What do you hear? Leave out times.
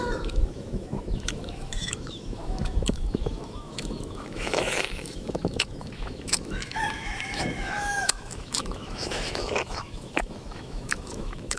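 A rooster crowing.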